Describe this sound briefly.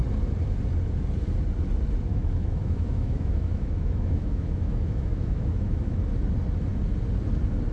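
Car driving at a steady pace: a constant low rumble of engine and road noise.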